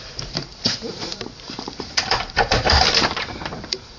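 Irregular clicks and knocks, the heaviest a thump about three seconds in.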